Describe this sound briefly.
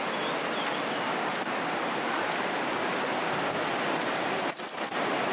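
Steady rush of river water, an even noise throughout, with a few faint clicks.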